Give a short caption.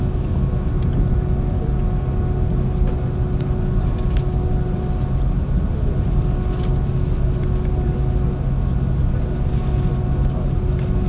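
Steady low cabin drone of an Airbus A330-200 standing with its engines stopped, the cabin ventilation running, with a few faint steady tones above it.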